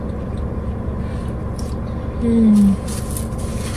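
A woman's short closed-mouth "mmm" while eating fries, falling in pitch, about two seconds in, with faint chewing ticks, over a steady low hum in the car cabin.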